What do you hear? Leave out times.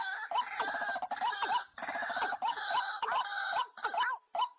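Wetland birds calling together: a male watercock, a white-breasted waterhen and greater painted-snipe.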